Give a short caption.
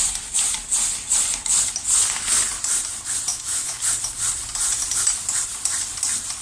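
Metal lathe's cross-slide handwheel being wound steadily by hand.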